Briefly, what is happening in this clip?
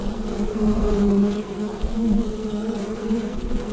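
A mass of honeybees buzzing together at a hive: a steady, dense drone that swells and dips slightly.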